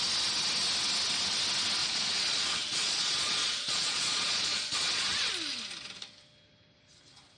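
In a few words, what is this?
impact wrench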